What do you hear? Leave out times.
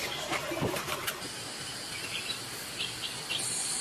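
Forest ambience.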